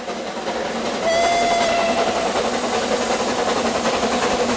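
Narrow-gauge steam locomotive working towards the listener, its exhaust growing louder. About a second in, it gives one whistle blast of about a second.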